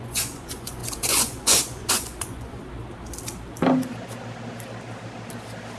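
Masking tape being pulled off its roll in several short rasping rips, then one knock about three and a half seconds in.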